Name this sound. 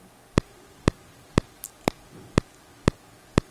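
metronome click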